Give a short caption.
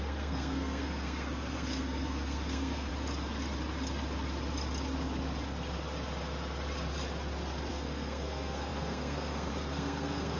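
Farm tractor's diesel engine running steadily under load, driving a four-row cotton stalk shredder across a harvested cotton field, heard close from the open driver's seat as a constant low drone with machinery noise over it.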